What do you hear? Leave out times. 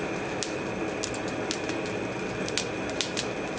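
Electric air blower feeding a charcoal forge fire.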